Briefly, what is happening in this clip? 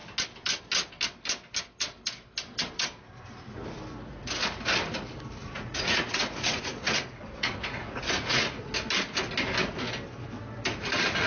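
Steel tie wire being twisted around rebar joints with a hand tying hook. It comes as quick runs of sharp metallic clicks and scrapes as the hook spins and knocks against the bars, over a steady low hum.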